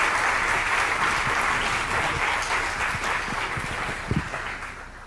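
Audience applauding, dying away near the end, with a single low thump about four seconds in.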